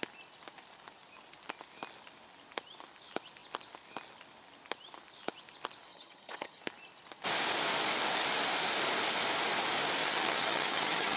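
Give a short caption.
Rain falling on a canal and path: a light hiss with many sharp drop clicks.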